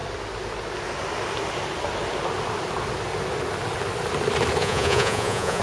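A car drives down a wet cobblestone street and passes close by. The hiss and rumble of its tyres on the wet cobbles grows louder and peaks about five seconds in as it goes past.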